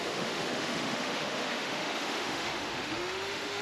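Ocean surf washing over shoreline rocks: a steady rushing wash of water.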